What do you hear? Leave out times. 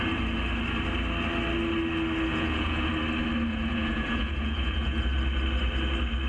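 Gyrocopter's engine and propeller running steadily, with slight shifts in pitch.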